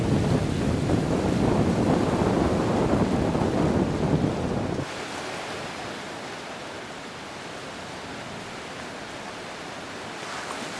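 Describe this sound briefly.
Sea surf breaking on a beach.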